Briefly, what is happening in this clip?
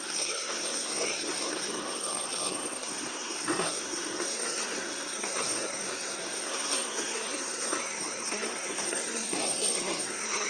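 Jet airliner engines running.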